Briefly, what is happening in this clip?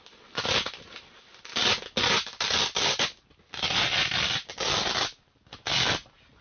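Bell tent canvas handled from outside as the round stove-jack cover is worked open.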